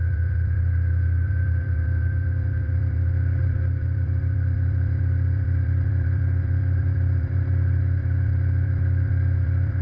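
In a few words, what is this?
outboard motor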